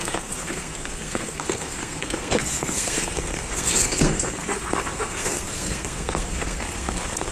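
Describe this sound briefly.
Light drizzle pattering steadily.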